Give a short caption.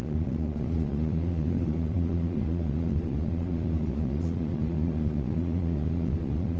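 Steady cabin noise inside a Boeing 787-8 in flight: an even, unbroken low rumble of airflow and its Rolls-Royce Trent 1000 engines.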